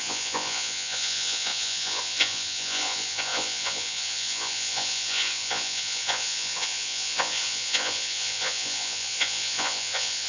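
Chopped onions and green capsicum sizzling steadily in hot oil in a pan while being stirred, the utensil clicking and scraping against the pan at irregular moments.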